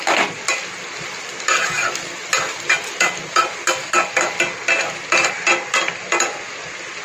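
Slotted steel spoon scraping and turning colocasia (taro) pieces in a non-stick pan, in quick strokes about three a second, over the steady sizzle of the taro frying in oil without water.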